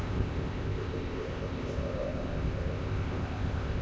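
Scania K230UB bus's diesel engine and driveline heard from inside the cabin, accelerating: a whine climbs in pitch from about a second in over a steady low drone, getting slightly louder.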